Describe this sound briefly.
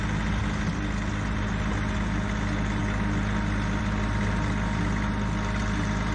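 Kioti CK3510 SE compact tractor's diesel engine running steadily under load while its PTO-driven Bush Hog rotary tiller churns the soil.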